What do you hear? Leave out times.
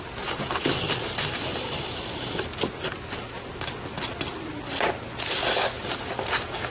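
Small plastic toys and little cardboard props being handled and set down on a wooden floor.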